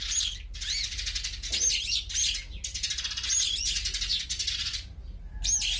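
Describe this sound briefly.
Small songbirds chirping and twittering in dense overlapping bouts, with short lulls between them.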